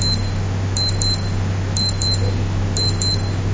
Alarma Reloj Casio
Alarm on a Casio Watch
Joaco CSP
Alarm, Reloj, Watch, Alarma, Casio